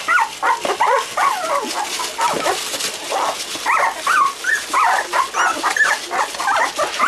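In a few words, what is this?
puppy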